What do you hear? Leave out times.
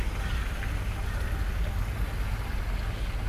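Steady low outdoor rumble with an even hiss above it and no distinct events.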